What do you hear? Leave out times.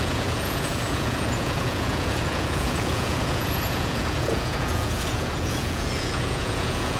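Diesel engines of intercity coach buses running at low speed in slow, stop-and-go traffic: a steady low engine drone.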